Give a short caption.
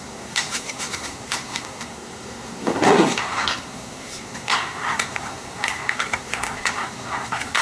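Small plastic parts and a circuit board being handled and fitted into a plastic case on a hard tabletop: scattered irregular clicks, taps and light scrapes.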